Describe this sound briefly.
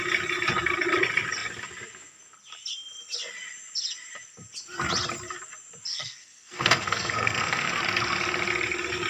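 Small Yamaha outboard motor running steadily.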